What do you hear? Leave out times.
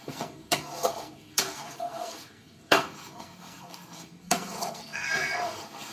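A steel ladle stirs a thick milk and wheat-flour mixture in a non-stick kadai, scraping the pan, with several sharp knocks of the ladle against the pan.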